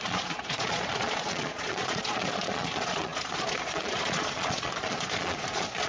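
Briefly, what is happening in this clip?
Plastic zip-top bag crinkling and rustling as it is handled and shaken to coat meat in flour.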